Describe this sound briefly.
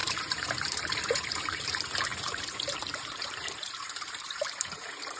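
Thin trickle of water splashing down a narrow rock channel at a small waterfall running low on water, steady with many small splashes.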